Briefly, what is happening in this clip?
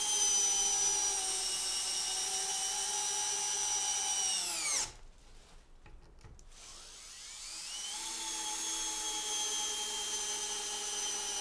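Bosch GSR 10,8 V-EC brushless cordless drill driver on first speed driving 6×100 mm wood screws into a timber beam.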